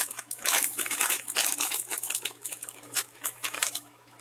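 Crinkling, rustling handling noise as marshmallows are grabbed and pushed into mouths: a fast, irregular patter of small crackles that stops about four seconds in.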